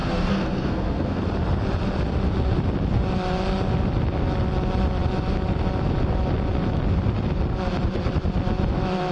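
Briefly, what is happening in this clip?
Drone's electric motors and propellers buzzing steadily, a constant hum with higher tones that shift slightly in pitch now and then. Several brief gusts of wind hiss on the microphone.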